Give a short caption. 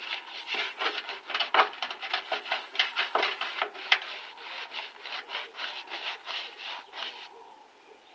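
Hand sanding on vehicle bodywork.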